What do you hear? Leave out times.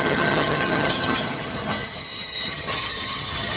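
Double-stack intermodal well cars rolling past on steel wheels, loud and steady.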